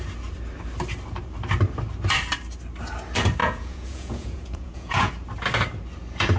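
Plastic parts of a dishwasher's lower spray arm and filter assembly clicking and knocking against each other and the stainless tub as they are handled and set back in place. The knocks are irregular and sharp, the loudest about five seconds in.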